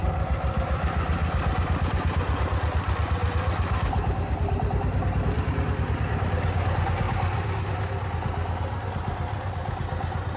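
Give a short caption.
Single-cylinder diesel engine of a three-wheeled công nông dump truck running steadily under way, a fast even chug of firing pulses.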